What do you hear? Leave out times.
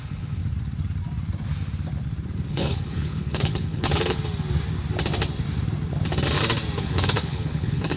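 Dirt bike engine running steadily in the background under indistinct voices.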